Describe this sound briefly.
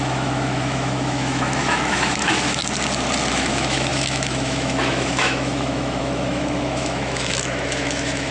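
Diesel engine of a Sany SY55C mini excavator running at a steady hum.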